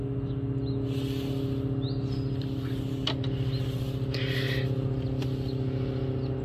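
A steady low mechanical hum with a pitched drone, with one sharp click about three seconds in.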